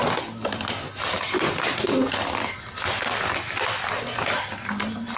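Newspaper kite paper crinkling and crackling in irregular sharp rustles as it is handled.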